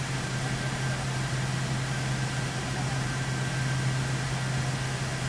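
Steady machine hum: a constant low drone under an even fan-like rushing noise that does not change.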